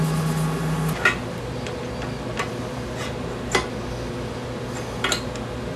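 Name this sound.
hex key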